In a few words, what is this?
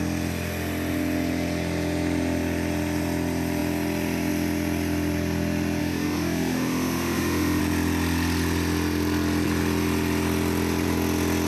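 lawn tractor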